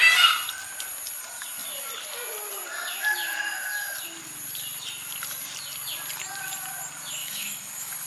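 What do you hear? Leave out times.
Chickens calling on and off.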